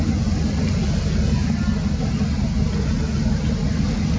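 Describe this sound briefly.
Steady, loud low rumble of a boat's engine running underway.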